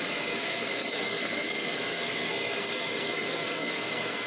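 Steady roar of lab equipment around a running ICP-AES spectrometer, with a thin steady high whine over it. The microphone brushes against shirt fabric with a few faint clicks.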